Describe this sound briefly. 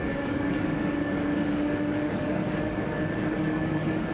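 Inside a carriage of an ET2M electric train under way: the steady running noise of the wheels on the track, with the traction motors' whine rising slowly in pitch as the train gathers speed.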